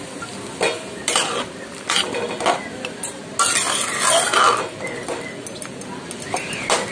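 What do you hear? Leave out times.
A metal spoon stirring a thick chicken and potato curry in a metal kadai, clinking and scraping against the side of the pot in a run of irregular knocks.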